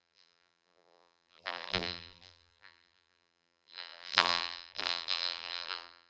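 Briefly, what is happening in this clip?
Loaded barbell with rubber bumper plates being snatched and brought down to the floor: four separate bursts of heavy thuds with the clank and rattle of the bar and plates.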